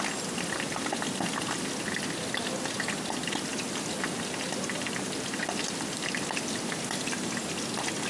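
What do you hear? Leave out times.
Oil frying in a small pot on a portable gas camping stove: a steady sizzle with frequent irregular sharp pops and spatters.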